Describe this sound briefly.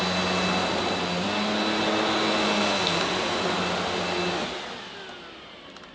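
Vacuum cleaner motor running on carpet.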